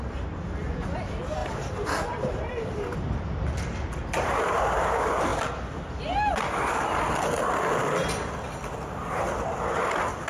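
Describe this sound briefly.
Skateboard polyurethane wheels rolling over a concrete bowl, a steady rumble broken by several sharp clacks and knocks of the board.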